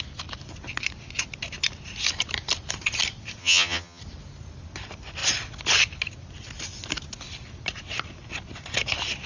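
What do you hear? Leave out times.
A metal box belt buckle that works as a wallet being handled: an irregular run of sharp clicks, scrapes and rustles as it is opened and cards and folded bills are slid in and out.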